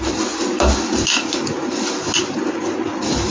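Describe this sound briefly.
Flour dough being kneaded by hand in a ceramic mixing bowl, with about nine sharp, irregular clinks and knocks against the bowl over a steady low hum.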